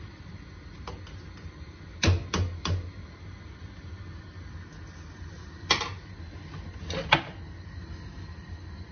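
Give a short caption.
Water bubbling steadily at a rolling boil in a stainless steel saucepan, broken by sharp knocks.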